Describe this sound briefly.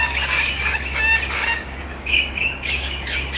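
A flock of black currawongs (Tasmanian currawongs) calling, many overlapping calls at once in a continuous chorus, over a steady low hum.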